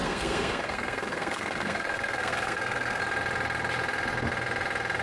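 Steady machine hum with a thin high whine running through it, and a sharp knock about half a second in.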